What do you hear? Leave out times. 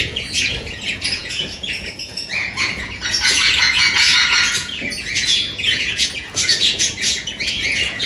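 A flock of budgerigars chattering: many rapid, overlapping chirps and warbles.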